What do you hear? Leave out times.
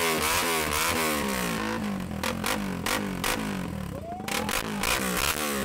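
Several motorcycle engines revving together, their pitches sweeping up and down in overlapping bursts.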